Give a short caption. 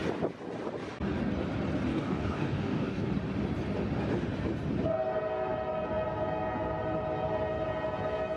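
Freight train passing.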